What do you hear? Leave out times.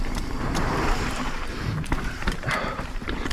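Propain Spindrift AL 29 enduro mountain bike descending a dry dirt trail: knobby tyres rolling with a steady rush, and the bike clattering with several sharp knocks over bumps and roots.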